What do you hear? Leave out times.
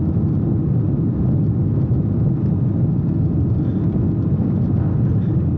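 Boeing 777-200 jet engines at take-off thrust, heard from inside the cabin.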